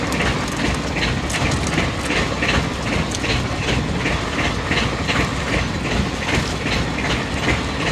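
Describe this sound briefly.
A small fishing boat's engine running at a slow, steady beat.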